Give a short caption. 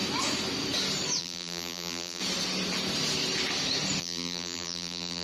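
Small birds calling.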